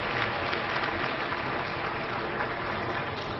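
Audience applauding in a large hall, the clapping slowly dying away.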